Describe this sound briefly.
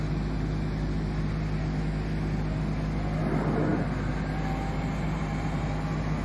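Hitachi ZW310 wheel loader's diesel engine running steadily.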